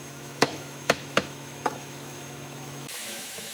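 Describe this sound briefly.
Hammer blows on wood.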